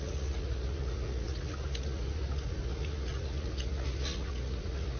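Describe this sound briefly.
People chewing food, with scattered small clicks and rustles, over a steady low hum.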